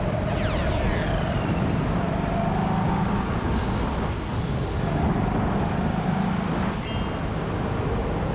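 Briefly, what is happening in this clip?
Go-kart engine running on the driver's own kart, its pitch rising and falling as the throttle opens and closes through the corners.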